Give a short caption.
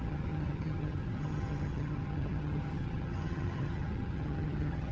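Nagoya subway 2000 series train with a Mitsubishi GTO-VVVF inverter, heard from inside as it brakes into a station: a steady whine over running rumble and loud air conditioning.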